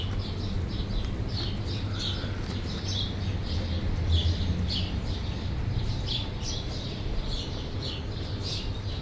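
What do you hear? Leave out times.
Small songbirds, which the uploader calls nightingales, chirping in the trees in quick, repeated short high notes.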